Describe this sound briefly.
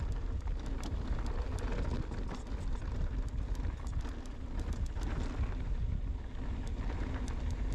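Mountain bike riding over rough dirt trail: a steady tyre rumble with wind buffeting an action camera's microphone, and scattered clicks and rattles from the bike.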